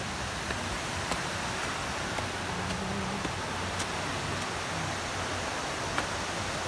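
Steady rustling noise of a hiker walking along a leafy forest trail with a phone in hand, with a few faint taps of footsteps.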